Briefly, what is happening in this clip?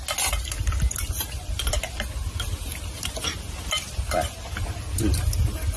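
A ladle and spoons clinking and scraping against glass bowls as soup is served out and eaten, with many scattered sharp clinks.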